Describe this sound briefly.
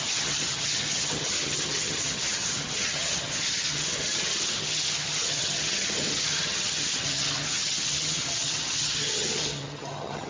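A duster rubbed over a chalkboard in quick, repeated back-and-forth strokes, erasing chalk writing.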